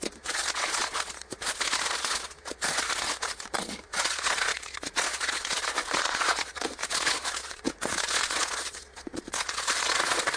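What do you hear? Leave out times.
Sheets of printed packing paper being crumpled and pulled off small diecast toy trains by hand, in irregular bursts of rustling and crinkling with short pauses between.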